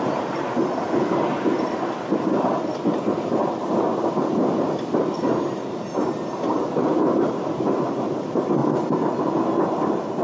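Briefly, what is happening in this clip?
Distant fireworks going off all at once: a continuous low rumble of many overlapping bangs and crackles, with no gap between them.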